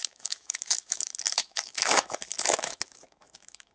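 Plastic trading-card pack wrapper crinkling as it is pulled off the cards, then the cards being slid and flipped through by hand: a quick run of rustles and clicks, busiest about two to three seconds in.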